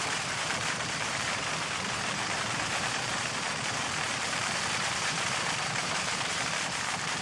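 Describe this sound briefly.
Nitromethane-burning dragster engine running at a loud, rough, crackling idle.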